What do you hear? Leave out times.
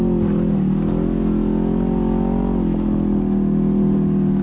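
A vehicle engine running steadily under way over a low rumble of road and wind noise.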